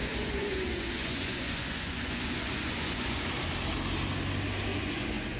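Motor vehicle engine running nearby over a steady low rumble of street noise, its pitch sliding down about half a second in.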